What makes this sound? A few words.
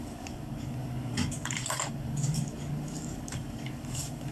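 doll handling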